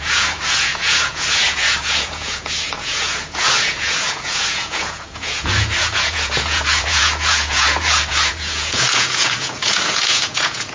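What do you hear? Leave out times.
Quick repeated rubbing strokes on a leather scabbard, with a low hum behind them.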